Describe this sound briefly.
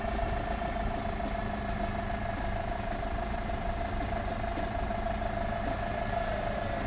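1977 VW LT 31 fire service equipment truck driving at parade pace, its engine and road noise running steadily with a steady whine, heard with wind buffeting the microphone.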